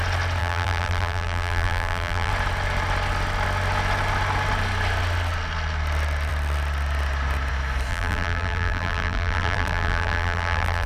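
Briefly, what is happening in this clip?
Racing kart engine running hard at speed, heard from the kart itself, with a steady engine note and road and wind noise.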